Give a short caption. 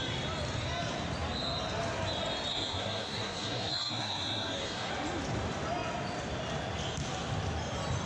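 Busy indoor volleyball gym: indistinct voices of players and spectators echo around a large hall.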